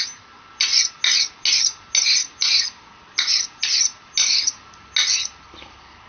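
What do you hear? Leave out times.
Stainless Henckels straight razor stroked across a DMT 600 diamond plate to set its bevel.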